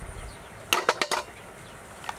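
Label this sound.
knife on shell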